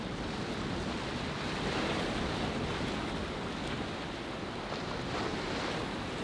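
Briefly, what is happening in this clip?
Surf washing against the boulders of an ocean jetty, with wind rushing over the microphone.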